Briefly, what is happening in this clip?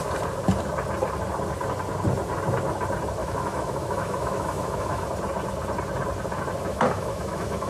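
Kitchen food-prep sounds: a knife scraping grated zucchini and carrot off a wooden chopping board into a glass bowl, and a fork clinking against the bowl.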